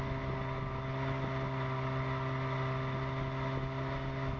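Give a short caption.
1957 Johnson Sea Horse 18 hp two-cylinder two-stroke outboard motor running steadily under way, its pitch holding constant as it pushes the small runabout along.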